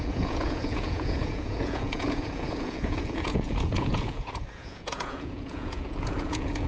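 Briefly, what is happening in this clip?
Mountain bike rolling fast down a dry dirt and rock trail: knobby tyres crunching over dirt and stones, with frequent rattles and knocks from the bike over rough ground.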